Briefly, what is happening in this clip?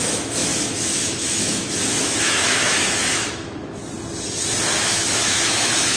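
A loud, steady hiss that breaks off briefly several times.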